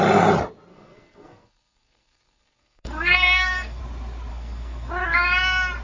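A tabby cat meows twice, each meow a short rising-then-falling call, about two seconds apart, over a low steady hum. Before that, the end of a brown bear's low vocalisation cuts off under a second in.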